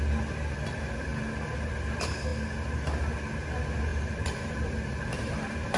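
Badminton rally: rackets strike the shuttlecock in about six sharp, short hits roughly a second apart, over a steady low hum.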